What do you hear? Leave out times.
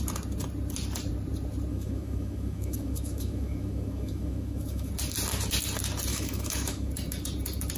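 Budgerigar pecking and nibbling at a sheet of newspaper: faint, scattered crinkles and little tearing clicks of paper.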